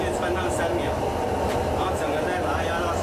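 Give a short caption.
Steady, loud rumble of a commercial kitchen stove with a large wok of water at a rolling boil on it, and a man talking over the noise.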